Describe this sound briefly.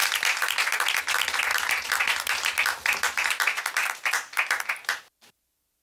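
A small group of people applauding.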